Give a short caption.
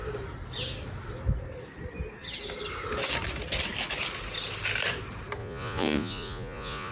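A tape measure being handled on wooden decking.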